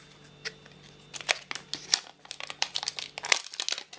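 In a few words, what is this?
plastic bag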